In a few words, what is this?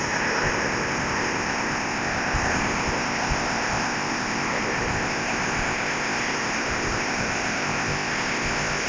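creek water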